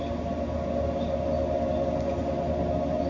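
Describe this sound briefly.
Ghost-box software (Ethereal Spirit Box) playing through laptop speakers: a quiet, steady droning hum with a few held tones and faint ticks, no clear words.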